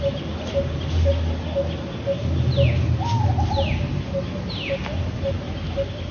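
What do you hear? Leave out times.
Wild birds calling.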